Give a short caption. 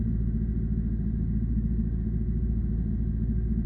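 Ursus C-355 tractor's four-cylinder diesel engine running steadily under load while pulling a two-furrow plough through hard ground, heard from inside the cab.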